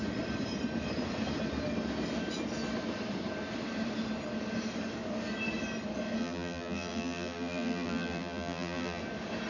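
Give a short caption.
BNSF intermodal freight train's container and trailer cars rolling past at a grade crossing: a steady loud rumble of steel wheels on rail, with irregular clicks and thin high wheel squeals coming and going.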